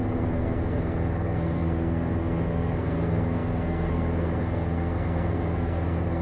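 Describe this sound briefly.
Single-engine propeller aircraft's piston engine running steadily at high power through the takeoff and climb-out, heard inside the cockpit.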